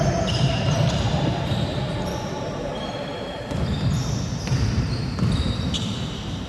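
Basketball game in a large hall: a ball dribbled on the wooden court, short high sneaker squeaks, and voices echoing around the gym.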